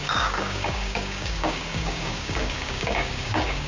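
Chopped onion and capsicum sizzling in hot oil in a pan, with a spoon clicking and scraping against the pan about twice a second as they are stirred.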